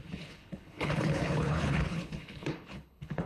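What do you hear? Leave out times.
Packing tape being slit and torn along the seam of a cardboard box.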